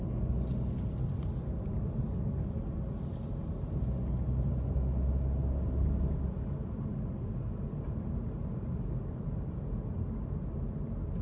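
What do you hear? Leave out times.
A car pulling away from a standstill, heard from inside the cabin.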